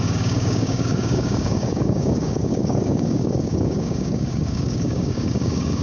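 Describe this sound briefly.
Vehicle engine running as it drives slowly.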